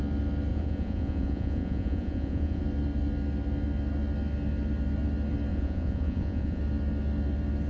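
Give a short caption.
Steady cabin noise inside an Airbus A320 in flight: engine and airflow drone with a deep rumble and several steady hums above it.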